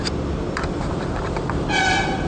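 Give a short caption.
Steady low background rumble with a few light clicks as a steel ruler is handled against a wax occlusal rim.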